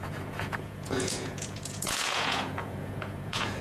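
A handful of dice thrown onto a gaming mat, with a sudden clatter about halfway through that dies away within a second as they roll and settle. A short click follows near the end.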